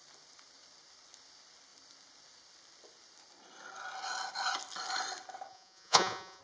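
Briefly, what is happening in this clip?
Egg and bread-cube omelette mixture frying in hot oil in a non-stick pan.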